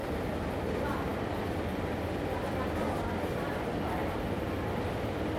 Ln., Yingshi Rd., Banqiao Dist. - Coffee shop
In the Coffee shop, Sound of an ambulance, Sound from the construction site
Zoom H2n MS+ XY
New Taipei City, Taiwan, 21 August 2015